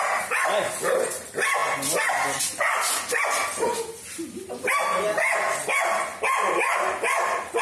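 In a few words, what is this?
dog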